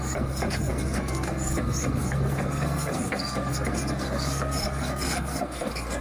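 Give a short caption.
Komatsu D85EX crawler dozer's diesel engine running as the machine travels on its steel tracks, with a constant clatter and squeak of track links. The engine note steps up and down in pitch a few times.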